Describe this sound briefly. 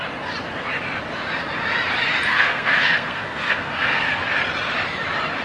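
A group of military macaws calling.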